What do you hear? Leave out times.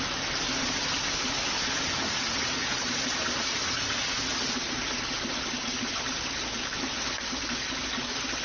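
Steady rushing of running water, like a small stream, continuous and even.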